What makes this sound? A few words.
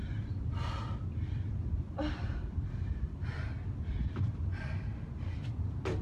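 breathing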